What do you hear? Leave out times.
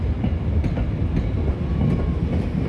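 Passenger train coaches rolling past close by: a steady rumble of steel wheels on the rails, with irregular clicks as the wheels cross rail joints.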